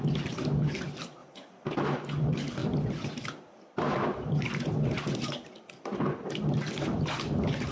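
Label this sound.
water splashing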